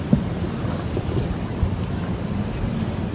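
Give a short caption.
Steady high-pitched drone of insects, crickets or cicadas, with a few short sharp clicks spread through it.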